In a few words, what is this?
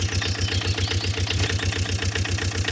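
truck engine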